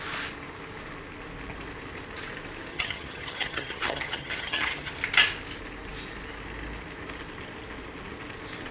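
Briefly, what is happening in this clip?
Buttered pav buns sizzling faintly on a hot iron tawa, with scattered sharp clicks and knocks of a knife and the bread being set down and pressed onto the pan.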